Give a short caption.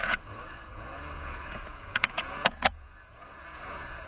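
Ski-Doo Summit 800 snowmobile's two-stroke engine running steadily, rising in revs a couple of times as the sled works through the trail. Several sharp knocks and scrapes cut in as branches and brush strike the sled.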